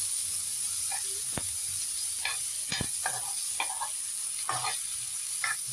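Tomatoes, onions and green chillies sizzling in oil in a metal frying pan, with a metal spoon scraping and clicking against the pan now and then as they are stirred; the sharpest click comes about two and a half seconds in.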